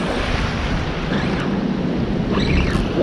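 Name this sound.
wind and water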